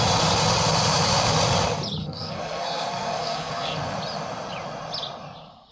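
Crocodile hissing: a loud breathy hiss with a low rumble under it for about two seconds, then a quieter hiss that fades out. Faint bird chirps sound behind it.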